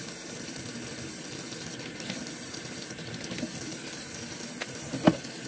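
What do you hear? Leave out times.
Kitchen tap running steadily into a metal bowl of water in a stainless steel sink. A few short, sharp clicks and knocks come now and then over the running water.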